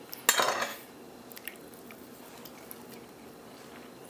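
Metal knife and fork clinking and scraping on a wooden cutting board while a burger patty is cut. There is a short, louder scrape about half a second in and a sharp click near the end.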